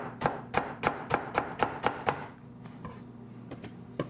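A chef's knife chopping an onion on a plastic cutting board: a quick, even run of about nine cuts, roughly four a second, which stops a little over two seconds in. Two single light knocks on the board follow near the end.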